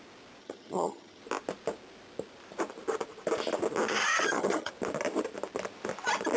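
Arctic fox giving a brief call, then a longer harsh call with a wavering pitch partway through, with scattered light clicks and taps around it.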